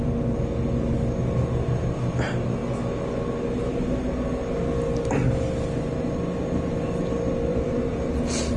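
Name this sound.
hum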